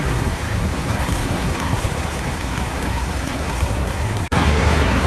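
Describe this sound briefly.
Rain falling and floodwater swishing as a push broom sweeps leaves over a clogged storm drain, over a low rumble.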